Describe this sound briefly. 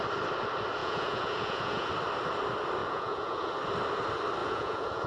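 Surf of a rough sea breaking and washing along a sandy shore: a loud, steady rushing noise with no separate wave crashes standing out.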